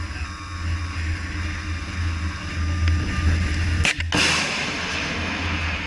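FIM-92 Stinger missile launch: two sharp bangs close together, then the rocket motor's rushing hiss fading as the missile climbs away. A low steady rumble runs underneath.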